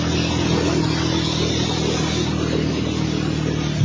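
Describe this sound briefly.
A road vehicle's engine runs steadily while driving on a wet road, with a faint hiss of tyres on the wet surface.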